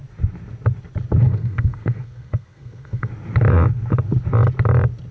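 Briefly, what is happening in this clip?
A fishing kayak moving through calm water: irregular splashes, sloshing and low knocks of water against the hull and paddle.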